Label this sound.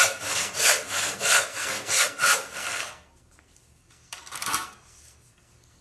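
hand saw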